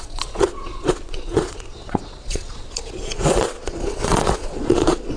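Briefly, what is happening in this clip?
Close-miked crunching and chewing of crushed green ice.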